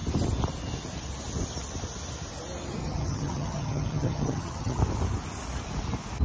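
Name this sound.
airbrush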